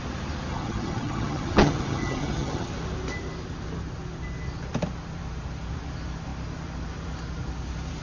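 Steady low hum of an electric motor from the Toyota Alphard's power second-row captain seat as its side switch is pressed, with one sharp thump about one and a half seconds in and a smaller click about three seconds later.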